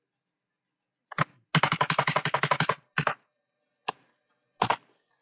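Typing on a computer keyboard. About one and a half seconds in comes a fast run of keystrokes lasting a little over a second, then a few single clicks spaced about a second apart.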